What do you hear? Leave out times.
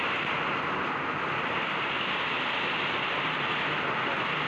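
A steady, even hiss, strongest in the upper-middle range.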